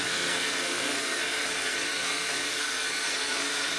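DeWalt DCD778 18-volt cordless drill's brushless motor running steadily under load as the bit drills into a metal magnet. It keeps turning without cutting out, now that the loose motor connector behind its fault has been reseated.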